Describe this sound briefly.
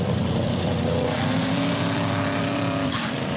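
Mud-bogging truck engines revving hard through a mud pit, the pitch rising and falling again and again.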